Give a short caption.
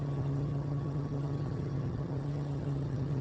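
Steady, loud drone of running industrial machinery: a deep, even hum with a thin steady high whine above it.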